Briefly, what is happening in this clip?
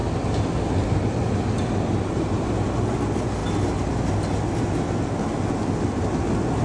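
Industrial apple washing machine running: the motor and spiral auger turn the apples along while water sprays from the nozzles, making a steady, even mechanical rumble mixed with water noise.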